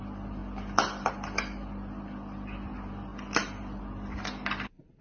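Sharp cracks and clicks of a pufferfish biting on a shellfish shell, a few scattered strokes, over a steady low aquarium hum. Everything cuts off about four and a half seconds in.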